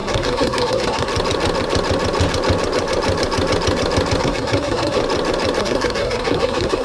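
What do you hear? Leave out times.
Sewing machine running steadily at an even pace, its needle stitching through a thick fabric-covered rope coil to sew a reinforcing line around the base of a rope basket.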